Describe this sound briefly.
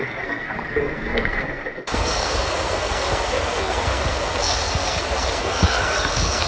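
Shallow river flowing over rocks.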